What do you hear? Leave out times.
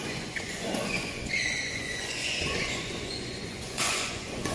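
Badminton rally in a large echoing hall.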